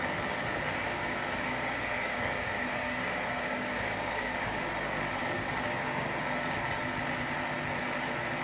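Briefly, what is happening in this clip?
Washing machine drain pump running with a steady hum but failing to empty the drum: the sump and pump are clogged with silt-like tea sediment from boil-washing tea bags.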